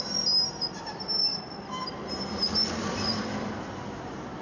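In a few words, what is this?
locomotive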